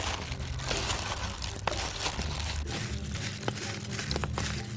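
A plastic-gloved hand tossing boiled chicken feet with lemongrass, kumquats and chili sauce in a stainless steel basin: steady wet squelching and crinkling of the plastic glove, with a few sharper clicks.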